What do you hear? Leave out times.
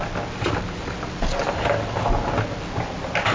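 Plastic Turbo Track cat toy being played with by kittens: scattered clicks and knocks as the ball and paws strike the plastic track, some sharp and loud, irregularly spaced over a steady low hiss.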